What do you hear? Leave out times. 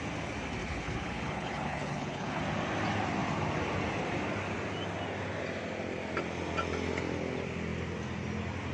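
Road traffic passing.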